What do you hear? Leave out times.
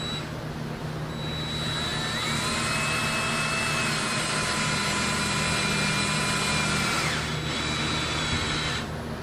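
Cordless drill working into PVC pipe. Two short bursts.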